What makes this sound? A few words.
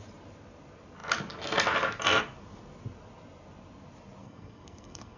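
lego pieces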